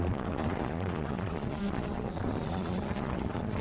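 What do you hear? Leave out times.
Multirotor drone's electric motors and propellers running with a steady, loud whine, picked up by the drone's own camera microphone.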